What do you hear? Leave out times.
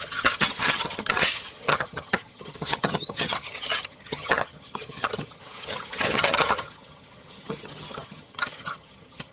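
Dry sticks and firewood knocking and clattering as a bundle is set down and the sticks are laid by hand into a clay fireplace.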